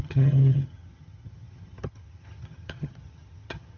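A brief bit of voice at the start, then single computer keyboard keystrokes clicking sparsely, about one a second.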